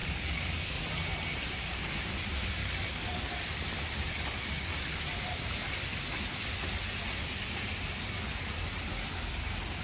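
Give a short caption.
Steady outdoor background noise: an even hiss with a low rumble underneath, with no distinct events.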